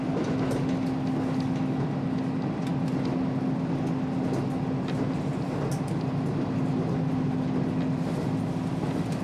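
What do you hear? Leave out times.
Inside a KiHa 54 diesel railcar running at speed: a steady diesel engine drone under continuous wheel-on-rail rumble, with a few faint clicks from the track.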